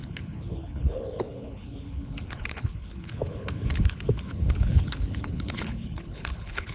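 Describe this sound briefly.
Outdoor ambience.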